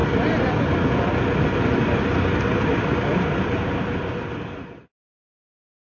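Fire engine idling with a steady rumble, with indistinct voices over it; the sound fades out about four and a half seconds in.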